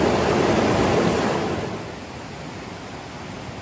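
Shallow river rushing over boulders, a steady loud rush of water that fades down about halfway through to a much quieter steady hiss.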